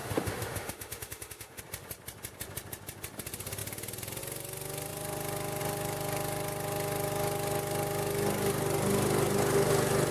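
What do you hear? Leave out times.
Petrol walk-behind rotary lawn mower pull-started.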